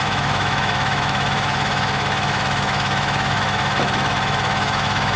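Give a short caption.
Film projector running steadily: an even mechanical hum with several steady tones and no change in pitch or level.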